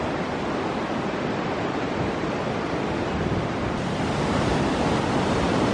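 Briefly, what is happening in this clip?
Waterfall rushing: a loud, steady roar of falling water.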